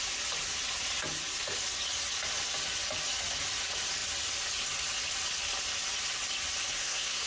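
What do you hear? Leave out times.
Pork rib pieces sizzling steadily as they brown in hot oil in a pot, turned now and then with a wooden spoon.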